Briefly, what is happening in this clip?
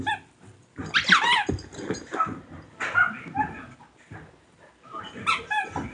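A dog whining in short, excited, rising and falling cries, with a few short barks, while she goes after her squeaky toy.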